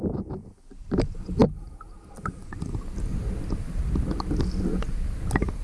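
Stream water rumbling past an underwater GoPro housing, heard as a dense low rumble that grows louder about two and a half seconds in. Several sharp clicks and knocks of stones cut through it, the clearest about one, one and a half and five and a half seconds in.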